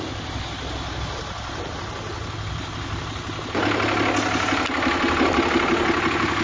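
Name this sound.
truck engine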